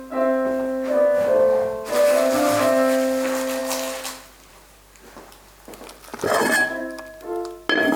Pavia, Italy - Dishes and piano
Sound of someone exercising piano on the backroung, someone else putting in order the kitchen on the foreground.